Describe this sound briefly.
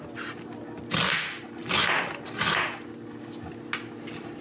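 Chef's knife cutting an onion on a wooden cutting board.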